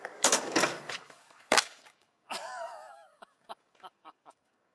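Skateboard wheels rolling on rough concrete, then a sharp pop and loud cracks of the board striking the ground, about a second apart. A short wavering shout follows, then a few light clicks and taps.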